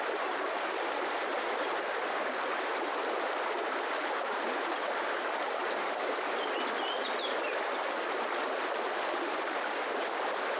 Vyžuonos, Lithuania, at abandoned watermill
River Dusyna at the remains of old watermill
Utenos rajono savivaldybė, Utenos apskritis, Lietuva